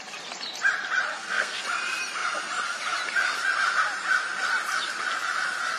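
A golden tabby tiger cub gnawing and crunching on a bone, with faint scattered clicks. About half a second in, a steady, fairly high-pitched sound starts and goes on, louder than the chewing.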